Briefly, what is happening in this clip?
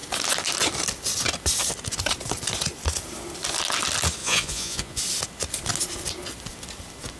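Two Pokémon trading cards handled and slid against each other.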